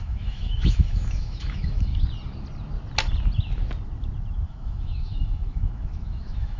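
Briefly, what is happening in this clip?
Outdoor ambience on a kayak.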